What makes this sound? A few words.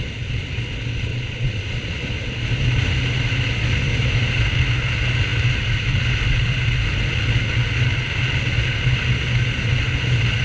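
motorcycle engine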